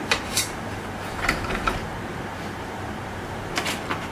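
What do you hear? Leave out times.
Scattered small metallic clicks and taps as a screwdriver and a bicycle rear derailleur are handled and fitted at the frame's rear dropout, over a steady low hum.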